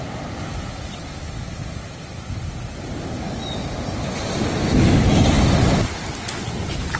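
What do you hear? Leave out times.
Ocean surf breaking on a sandy beach and washing up the shore.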